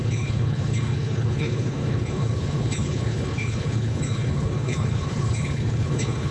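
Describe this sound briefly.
Freight train's diesel locomotives approaching and passing close by with a steady low engine drone.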